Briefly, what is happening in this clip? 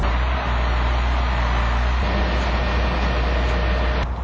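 Steady road traffic noise from a busy freeway. It changes abruptly several times, as separate clips are cut together.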